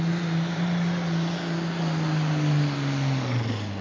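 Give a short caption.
Pro Stock pulling tractor's turbocharged diesel engine running flat out under load, dragging the sled.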